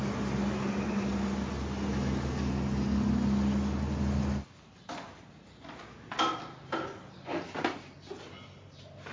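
A honey bee colony on its combs buzzing, a steady drone with a held low hum. It cuts off abruptly about four and a half seconds in and is followed by a few light knocks and clatters.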